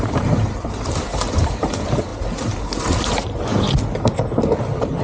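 Rustling and scuffing in the undergrowth as a scooter is hauled backward down a steep bank, with a sharp knock about three and a half seconds in.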